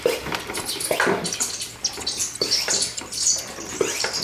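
Pressurised engine oil gurgling and spitting up into the cylinder head of a new Gen 2 Ford 5.0L Coyote V8 as it is primed from an external pressure source, in irregular pops with a hiss, stronger in the second half. It is the sound of oil pressure reaching the top end.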